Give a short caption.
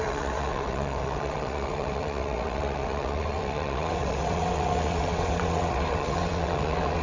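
Hitachi hydraulic excavator's diesel engine running steadily.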